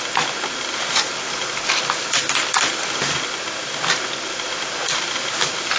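Small screwdriver turning a screw into the plastic screen bezel of a Lenovo Ideapad Y470 laptop: a scatter of light, irregular clicks and ticks.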